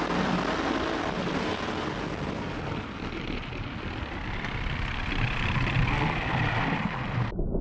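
Onboard sound of a slot car running at speed on a routed slot car track: its small electric motor, gears and tyres give a steady rushing noise, with a faint whine that wavers in pitch about halfway through.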